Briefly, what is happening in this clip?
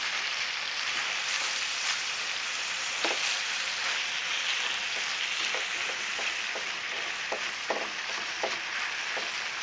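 Beef cubes and chopped tomatoes sizzling steadily in a hot frying pan while a slotted turner stirs them, with light scrapes against the pan.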